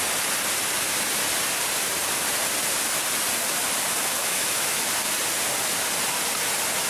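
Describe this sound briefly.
Steady rushing hiss of water spray from a large dandelion-shaped fountain.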